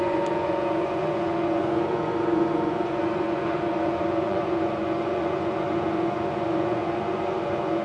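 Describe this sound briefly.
Drive motor of a 1964 Schindler traction lift whining as the car sets off downward.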